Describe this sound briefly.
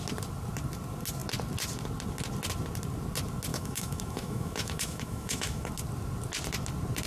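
Knife shaving a wooden stick by hand.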